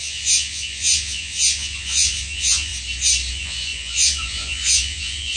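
An insect calling with short, sharp, high pulses at a steady rhythm of a bit under two a second, over a faint continuous high drone.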